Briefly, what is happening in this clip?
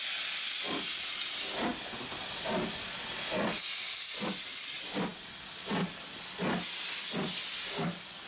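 LMS Ivatt Class 4 2-6-0 steam locomotive starting a passenger train.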